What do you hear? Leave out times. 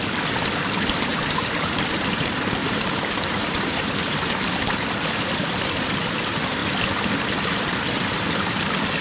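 Mountain waterfall pouring down a rock face: a steady, even rush of falling water.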